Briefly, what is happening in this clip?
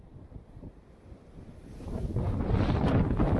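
Strong, gusty wind buffeting an action camera's microphone as a rumbling roar.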